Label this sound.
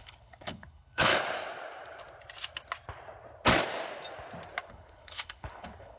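shotgun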